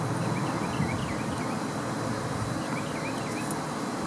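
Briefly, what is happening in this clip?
Grooming scissors trimming a small dog's coat, a few faint snips scattered through, over steady outdoor background noise with small birds chirping now and then.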